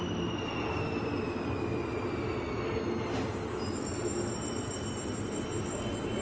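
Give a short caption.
Prague Metro M1 train pulling into the platform and braking to a stop.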